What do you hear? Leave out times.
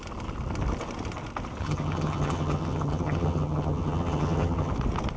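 Wind rushing over a GoPro's microphone as a Santa Cruz Bronson mountain bike descends a dirt singletrack at speed, with tyre rumble and scattered knocks and rattles from the bike.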